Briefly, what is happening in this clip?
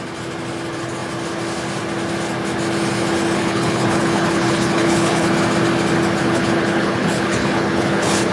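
Panasonic microwave oven running, with a steady transformer hum and a raspy buzzing hiss from plasma burning around a halogen downlight inside.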